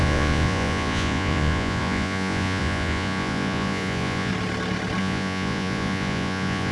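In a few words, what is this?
forklift engine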